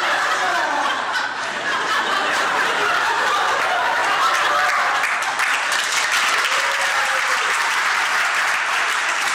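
Audience applauding, with some voices mixed in; the clapping thickens about one and a half seconds in.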